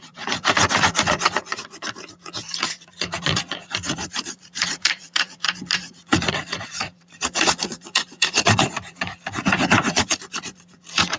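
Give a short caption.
Crayon scribbled rapidly back and forth across a paper plate.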